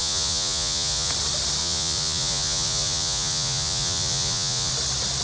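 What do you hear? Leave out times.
A steady, high-pitched insect drone with no break.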